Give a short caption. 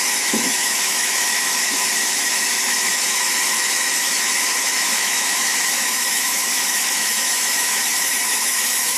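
Sawmill band saw running steadily and cutting mango timber as it is pushed through: a constant high hiss with a steady whine.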